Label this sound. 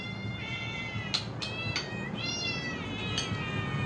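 cat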